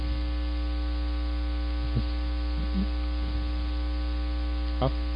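Steady electrical mains hum with a buzz of many even overtones, running at a low level. A few faint, brief sounds come about halfway through and again near the end.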